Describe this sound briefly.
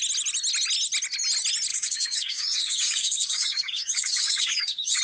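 A dense, unbroken chorus of many small songbirds chirping, whistling and trilling over one another in high, quick calls: a mixed lure recording made to draw small birds in for trapping.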